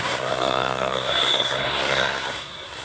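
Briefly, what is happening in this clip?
Electric Mikado Logo 600 RC helicopter flying, its Scorpion brushless motor and 623 mm Edge rotor blades giving a steady high whine over the blade noise. The sound swells and fades, dipping several times as the helicopter swoops around the field.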